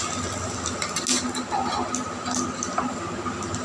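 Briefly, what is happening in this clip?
Light, scattered clicks and taps of a metal fork against a small drink can used as a toy frying pan, over a faint steady hum.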